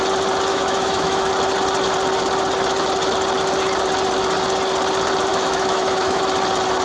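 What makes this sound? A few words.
fire engine pump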